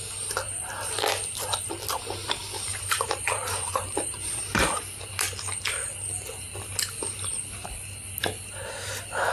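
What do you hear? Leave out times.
Close-miked biting and chewing as cooked meat is gnawed off a beef bone, with scattered crunches and wet mouth sounds.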